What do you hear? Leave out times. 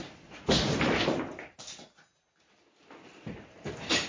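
Framed wooden walls sheathed in OSB toppling and slamming flat onto a concrete floor: about five loud crashes of timber and board, each trailing off.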